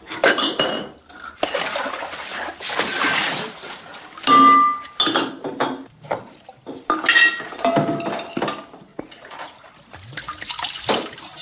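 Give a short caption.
Glass toiletry and perfume bottles clinking against each other as they are picked up and set down, several of the knocks ringing briefly. Liquid sloshes and pours from the bottles in between.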